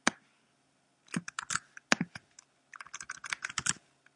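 Typing on a computer keyboard in short runs of keystrokes, entering a terminal command: a single keystroke just after the start, a scattered group about one and a half seconds in, and a quicker, denser run near the end.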